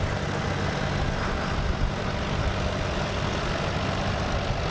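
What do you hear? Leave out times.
Engines of several vintage Allis-Chalmers farm tractors running as the tractors drive slowly past one after another.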